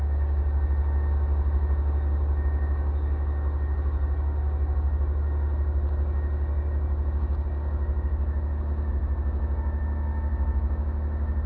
Sound effects > Other mechanisms, engines, machines
A recording of the inside of a train from a recent trip to London using a contact mic.
contact, field, mic, recording, rumble, train